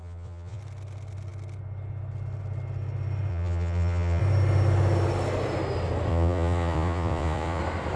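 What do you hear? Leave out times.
JR East E001-series Shiki-shima sleeper train going by on its own diesel engines.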